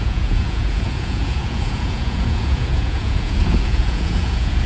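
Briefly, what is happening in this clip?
A city bus under way on a wet road, heard from inside.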